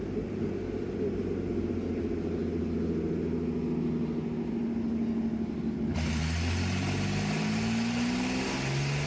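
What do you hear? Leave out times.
Naturally aspirated Nissan RB26 straight-six, run without its turbos on a chassis dyno.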